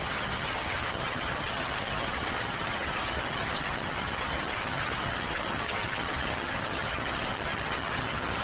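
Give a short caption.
Steady rain falling on a wet road, an even hiss of rain with many small drop ticks throughout.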